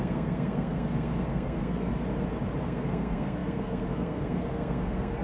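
Steady road and engine noise inside a moving car's cabin, a low, even rumble.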